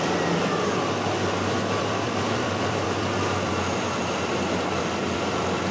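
A 2004 Chevrolet 1500 pickup's 4.8-litre V8 idling steadily just after being started.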